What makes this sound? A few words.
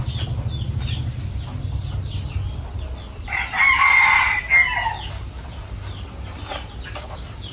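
rooster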